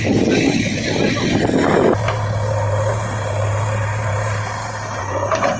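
Loose dry soil pours from a JCB 3DX backhoe bucket into a steel tractor trolley as a noisy rush that stops abruptly about two seconds in. Under it the diesel engine runs steadily, then goes on alone.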